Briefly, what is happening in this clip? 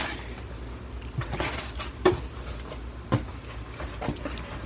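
Cardboard boxes being handled: rustling and scraping as a Nike shoebox is pulled out of a cardboard shipping box.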